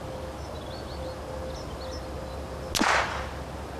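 A single suppressed rimfire rifle shot about three seconds in: one sharp crack that dies away within half a second. Faint bird chirps are heard earlier.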